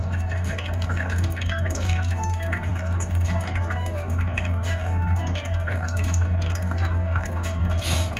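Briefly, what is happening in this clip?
Brewed green tea dripping from a paper-filtered cone tea dripper into a glass server: a faint, steady run of small drips and clicks over a low hum.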